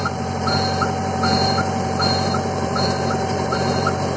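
Hitachi excavator's travel alarm beeping about once every three-quarters of a second while the machine travels on both tracks, over the steady running of its diesel engine and a steady whine.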